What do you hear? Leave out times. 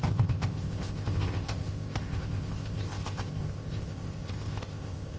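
Cockpit noise of an Embraer 175 rolling on the runway just after touchdown: a steady, loud low rumble from the engines and landing gear.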